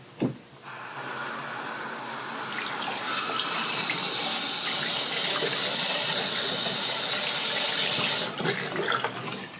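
Bathroom sink tap running into the basin, wetting a washcloth. After a short knock, the water comes on just before a second in, runs harder from about three seconds, and is shut off near the end.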